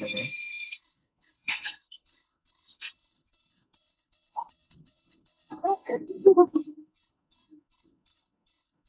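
A cricket chirping in a steady run of short, high, pure-pitched chirps, about three a second, picked up through a call participant's microphone. The chirps swell and then fade, and cut off suddenly at the very end.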